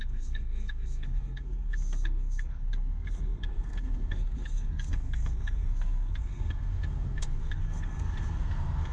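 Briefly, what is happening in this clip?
Steady low rumble of a car's engine and tyres heard from inside the cabin while driving on city streets.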